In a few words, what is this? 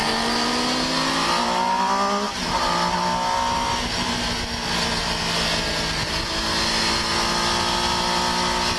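motorcycle engine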